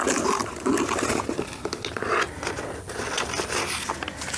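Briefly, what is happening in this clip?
Small cardboard box being opened by hand, its flaps and the paper inside handled and rustled, in a string of irregular short crinkles and scrapes.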